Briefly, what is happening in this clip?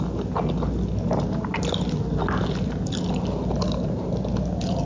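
Close-miked eating sounds of someone eating rice and chicken curry by hand: many short, irregular wet smacks, bites and crunchy clicks of chewing, over a faint steady low hum.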